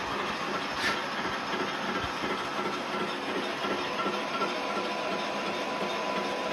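Steady machinery running noise with an even hiss, continuing without a break.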